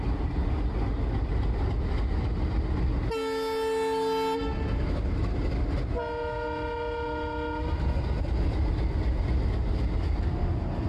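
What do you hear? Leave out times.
WDM-3A diesel locomotive's ALCO 251 V16 engine working hard as it accelerates away, a heavy low rumble that slowly grows louder.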